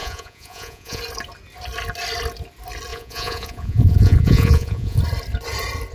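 Milk squirting in streams from a cow's teats as it is milked by hand, a short hiss with each squeeze, about two a second. A louder low rumble comes in about three and a half seconds in.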